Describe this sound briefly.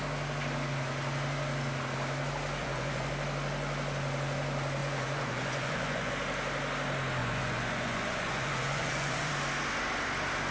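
Small tracked carrier's engine running loudly and steadily, its pitch shifting slightly now and then.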